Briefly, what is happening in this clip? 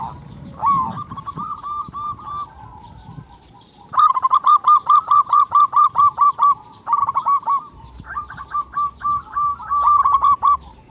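Zebra dove (perkutut lokal) singing.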